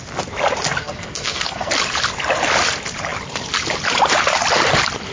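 Irregular splashing and sloshing of water, several splashes a second.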